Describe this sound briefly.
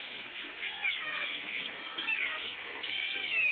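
A kitten meowing over and over in many short, high-pitched cries, most of them falling in pitch. The owner takes this for a bid for contact rather than hunger, since it has just been fed.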